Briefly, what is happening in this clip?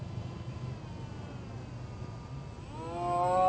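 Turnigy 2200KV brushless motor and propeller of a small scratch-built RC parkjet whining in flight.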